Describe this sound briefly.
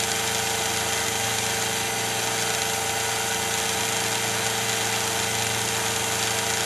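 Challenger II ultralight's engine running steadily at power through the takeoff and climb-out, recorded from a camera on the aircraft.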